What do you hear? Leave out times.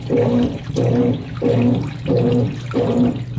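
Consul 16 kg top-loading washing machine.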